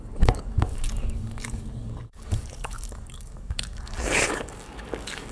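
Close-miked sounds of biryani being eaten by hand: irregular wet clicks, smacks and chewing, with rice squished between fingers. The sound drops out briefly about halfway through, and a louder crunchy rustle comes about four seconds in.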